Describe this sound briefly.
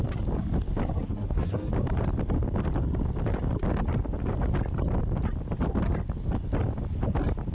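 Wind buffeting the microphone of a camera carried on a moving road bike: a loud, steady low rumble with constant rapid flutter.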